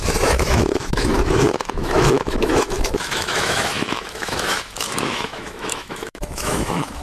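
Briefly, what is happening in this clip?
Close-up crunching of freezer frost being bitten, chewed and squeezed by hand, a dense crisp crackle.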